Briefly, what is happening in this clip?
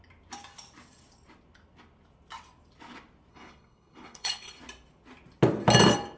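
Kitchen Foley at a sink and cupboard: dishes and utensils are handled, set down and knocked in an irregular string of clinks and knocks.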